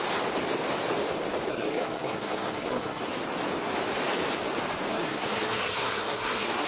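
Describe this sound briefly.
Wind buffeting the microphone over rushing water and bow spray as a Class40 racing yacht drives hard through rough seas.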